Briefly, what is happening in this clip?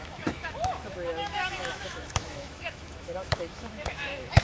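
Beach volleyball struck by players' hands and forearms during a rally.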